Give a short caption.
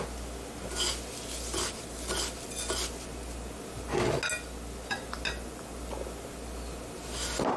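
Kitchen utensils clinking and tapping as skewered quail eggs are coated for frying. A metal spoon and wooden skewers knock against a ceramic plate, a glass measuring cup and a glass bowl.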